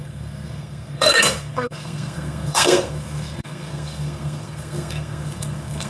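A metal utensil clinking against a stainless steel cooking pot twice, about a second and a half apart, each strike ringing briefly, with a few faint ticks after and a low steady hum underneath.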